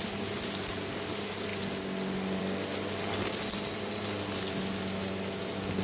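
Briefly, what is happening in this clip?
Shark Rotator Powered Lift-Away upright vacuum running steadily on carpet: an even motor hum with a constant whine.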